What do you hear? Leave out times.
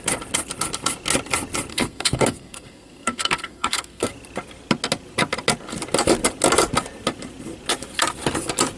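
A hand screwdriver working screws inside a plastic power-supply case: an irregular run of small clicks, taps and rattles of metal on metal and plastic.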